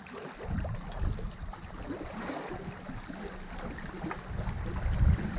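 Wind rumbling on the microphone over sea water washing against shore rocks, with small scattered ticks.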